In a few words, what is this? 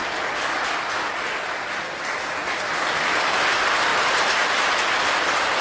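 crowd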